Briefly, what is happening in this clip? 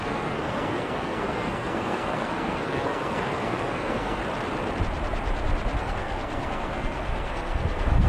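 A mountain creek rushing over rocks through shallow riffles.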